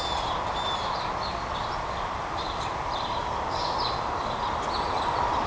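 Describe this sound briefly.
Birds chirping in many short, high calls scattered throughout, over a steady low background rush.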